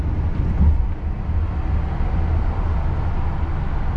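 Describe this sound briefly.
Steady road noise inside a moving car: a low rumble of engine and tyres on the road.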